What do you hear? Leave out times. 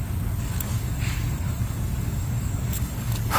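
Steady low background hum.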